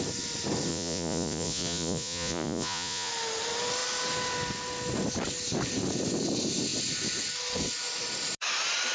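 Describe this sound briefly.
Angle grinder with a wire cup brush scouring rust off an old steel knife blade.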